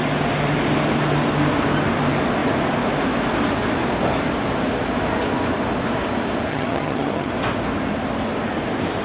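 Taipei Metro Wenhu line rubber-tyred metro train running past as it pulls out of the terminal, a steady rolling noise with a thin, high whine over it that fades out about two-thirds of the way through.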